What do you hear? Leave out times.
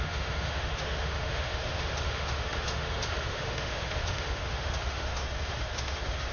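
Vintage International Harvester tractor engines running slowly as the tractors drive past, the nearest a small tractor rolling by close at hand; a steady, low-pitched engine sound.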